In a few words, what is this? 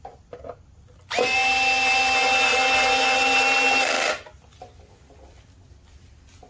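electric screwdriver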